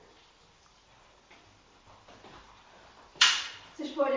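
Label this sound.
bang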